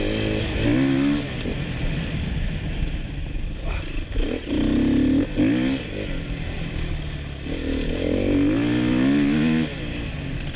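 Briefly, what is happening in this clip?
Enduro motorcycle engine heard from on board, revving up hard and easing off again and again as the bike accelerates through the gears.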